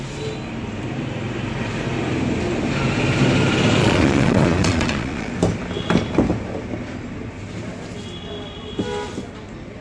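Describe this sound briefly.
Sharp clicks and knocks from a Philips electric iron's plastic body and parts being handled and worked with pliers during disassembly. Behind them, a vehicle passes.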